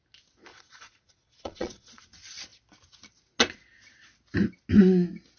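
Tarot cards rustling and clicking as they are picked up from a table and gathered into the deck, in short scattered bursts. About four and a half seconds in comes a throat clearing, the loudest sound.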